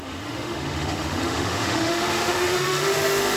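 A vehicle engine revving up, its pitch rising slowly and then holding a steady note that grows stronger near the end.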